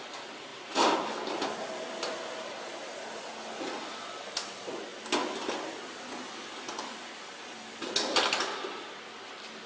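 Sheet metal plate clanking and rattling against a steel machine bed as it is handled into place, with one loud clank about a second in, several lighter knocks, and a rattling cluster near the end, over a steady workshop background noise.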